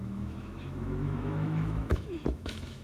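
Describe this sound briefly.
A football kicked hard.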